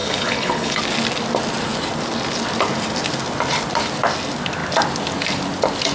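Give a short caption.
Thick beef curry being scraped out of a frying pan into a ceramic bowl with a spoon: faint wet scraping over a low hiss.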